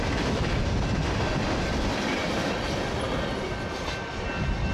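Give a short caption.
Freight cars rolling through a road crossing, wheels clacking over the rail joints and the crossing with a heavy rumble.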